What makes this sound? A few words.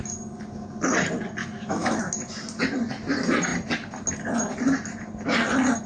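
dog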